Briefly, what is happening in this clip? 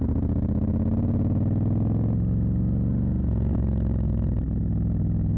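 Triumph Scrambler 1200 XC's 1200 cc parallel-twin engine heard from the saddle, pulling through the gears, its pitch rising and breaking at each shift.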